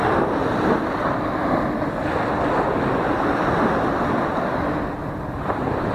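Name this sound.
ocean waves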